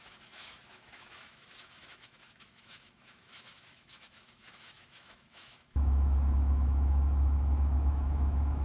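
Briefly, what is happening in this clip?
A paper towel rubbing and rustling as it wipes over a small carved wooden rose.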